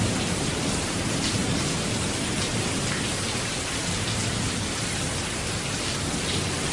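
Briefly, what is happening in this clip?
Thunderstorm.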